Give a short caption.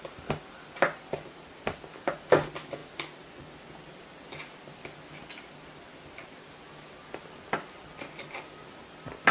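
A kitchen knife cutting through a block of cheese and knocking on a cutting board.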